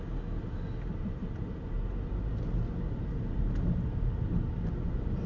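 Car driving slowly along a dirt road, heard from inside the cabin: a steady low rumble of engine and tyres, with a couple of light clicks near the middle.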